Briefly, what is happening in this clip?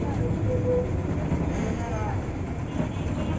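Steady engine and road rumble with rattling heard from inside a moving state-transport bus.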